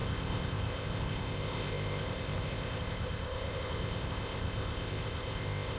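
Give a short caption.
Engine running steadily at idle, a constant hum.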